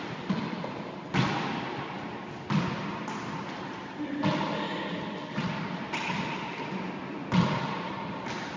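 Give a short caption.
Handball rally in an enclosed four-wall court: a gloved hand slaps the small rubber ball and the ball smacks off the walls and floor, each hit echoing sharply off the bare walls.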